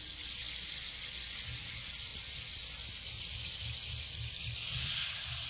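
Steady high hiss with no pitched notes, swelling slightly about four and a half seconds in and beginning to fade near the end.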